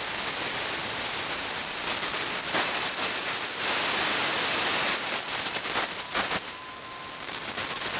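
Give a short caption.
Homemade turbojet engine with a centrifugal compressor running loud and steady: a dense exhaust rush under a high compressor whine.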